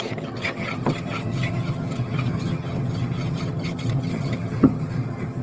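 A baby's plastic spoon clicking and scraping against a plastic bowl in a quick run of light taps, then a single knock as a plastic sippy cup is set down on a wooden table.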